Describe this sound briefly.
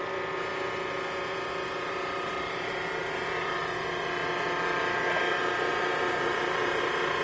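Enerpac electric hydraulic power unit of a Parker 83C-001 hose crimper running steadily, a mechanical drone with several constant tones.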